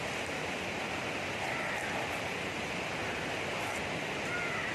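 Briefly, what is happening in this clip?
A kitchen knife scraping scales and grime off the skin of a large tuna, a steady rasping hiss.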